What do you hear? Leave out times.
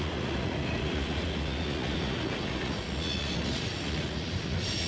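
Freight cars of a Norfolk Southern manifest train rolling over rail diamonds.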